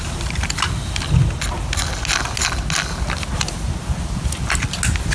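Irregular light clicks and taps of hard plastic toy auto rickshaw parts being handled and fitted together, the sharpest click about four and a half seconds in.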